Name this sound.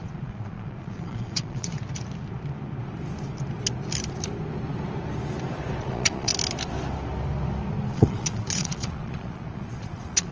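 wrench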